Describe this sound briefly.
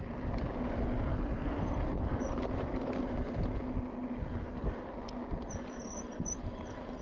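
Mountain bike riding over a dirt and gravel track: steady tyre and bike noise with occasional knocks, and wind on the camera's microphone.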